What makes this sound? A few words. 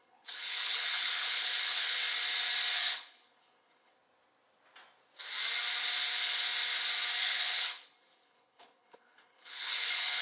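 power tool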